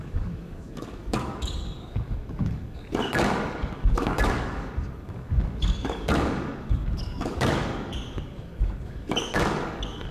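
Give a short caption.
Squash rally.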